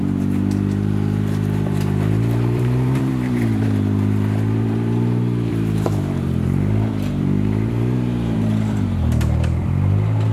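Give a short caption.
Modified Suzuki Jimny JA11's engine pulling at low revs as it crawls up a steep rutted trail, the revs rising and falling again and again as the throttle is worked over the bumps.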